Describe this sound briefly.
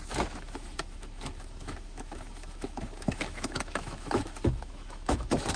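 Cardboard box and plastic packaging of an OBD2 code reader being opened and handled.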